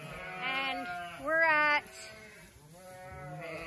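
Sheep bleating twice in the barn pens: a short call about three-quarters of a second in, then a louder, quavering bleat around one and a half seconds in.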